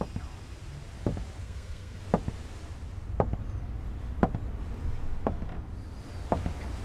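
Sharp single knocks or ticks, evenly spaced about once a second, over a low steady hum.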